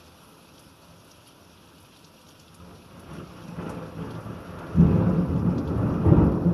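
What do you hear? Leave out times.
Thunder rolling in.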